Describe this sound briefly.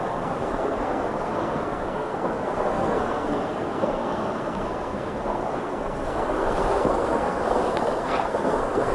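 Sea surf washing and breaking over shoreline rocks, a steady rushing noise, with wind buffeting the microphone.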